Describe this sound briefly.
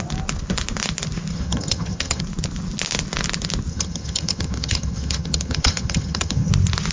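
Small wood campfire crackling and popping.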